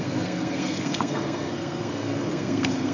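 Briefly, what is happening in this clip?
A steady mechanical hum with scattered light metallic clinks and taps now and then.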